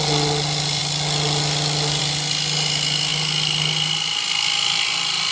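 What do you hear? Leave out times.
Gouge cutting a spinning cherry bowl on a wood lathe: a steady hissing scrape of the tool edge on the wood.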